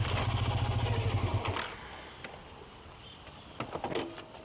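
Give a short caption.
Motorcycle engine running steadily with an even low pulse.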